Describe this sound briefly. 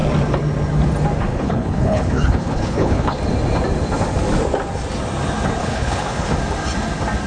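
LMS Black Five 4-6-0 steam locomotive and its train of passenger coaches passing close by: a steady loud rolling of steel wheels on the rails, with occasional sharp knocks and thin high squeals from the wheels.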